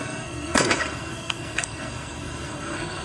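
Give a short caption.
An axe chopping into a log in an underhand chop.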